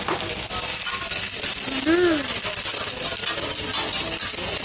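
Food sizzling on a hot teppanyaki griddle, with short clicks and scrapes of metal spatulas on the steel plate. A brief rising-then-falling voice sound comes about two seconds in.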